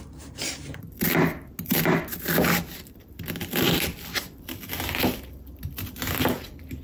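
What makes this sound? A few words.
cling film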